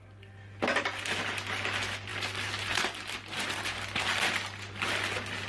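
Clear plastic bag crinkling and rustling as it is pulled open and handled, with many small crackles. It starts about a second in.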